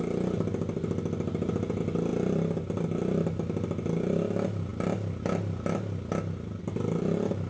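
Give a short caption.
Honda XR100 motorcycle's single-cylinder four-stroke engine running on a freshly cleaned carburettor and new spark plug, the revs rising and falling a little as the throttle is worked.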